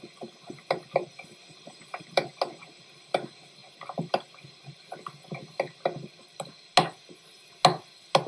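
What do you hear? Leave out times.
Metal spoon stirring a thick yogurt-mayonnaise sauce in a ceramic bowl, clinking and knocking against the bowl's side at irregular intervals, several knocks coming in quick runs.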